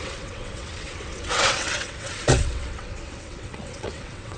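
A short rustling swell followed, about half a second later, by a single sharp knock, the loudest sound; otherwise quiet room tone.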